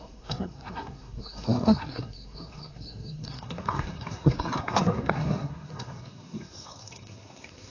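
Water gurgling and sloshing in the clogged spin-dryer drain of a twin-tub washing machine as a finger probes and clears the hole, with a couple of sharp knocks. The drain is blocked by a piece of clothing.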